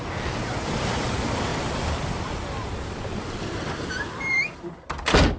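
Ocean surf washing and breaking in a steady rush, with a few short high chirps near the end. Just before the end comes a brief, loud burst of noise.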